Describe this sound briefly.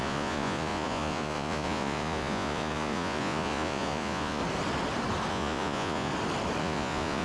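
River water pouring over a low dam, a loud steady rush of whitewater close by.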